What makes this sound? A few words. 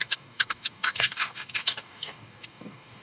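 foil wrapper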